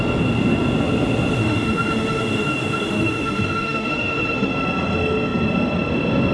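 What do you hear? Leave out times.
Thameslink Class 700 electric multiple unit pulling into a station platform.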